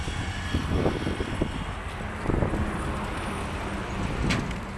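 Road traffic going by on a wide highway: motorbikes and cars passing, with a steady low rumble and a short sharp click about four and a half seconds in.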